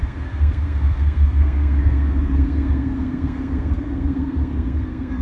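Class 150 Sprinter diesel multiple unit approaching, its diesel engines giving a steady drone over a low rumble.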